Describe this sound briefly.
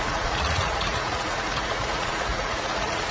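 Holden VZ Commodore's 3.6-litre Alloytec V6 idling steadily but rough, misfiring on cylinders 1, 3 and 5, the bank with no spark. A coil is unplugged on that bank and the idle does not change, because those cylinders are already dead.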